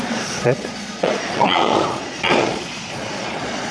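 A man breathing out hard and grunting with effort while pulling a heavy rep on a plate-loaded row machine, with a couple of sharp knocks from the machine.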